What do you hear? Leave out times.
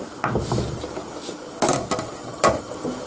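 A large metal pot lid being set over an earthenware cooking dish: a few short, sharp knocks.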